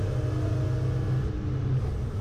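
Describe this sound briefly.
BMW 325 E36 race car's straight-six engine running hard at high speed, heard from inside the cabin together with road noise as a loud, steady drone.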